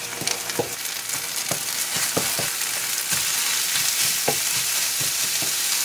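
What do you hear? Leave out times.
A knife chopping carrots on a wooden cutting board.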